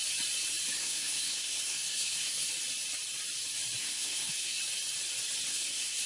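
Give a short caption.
Tap water running onto chickpeas in a fine-mesh strainer as they are rinsed: a steady hiss that starts and cuts off abruptly.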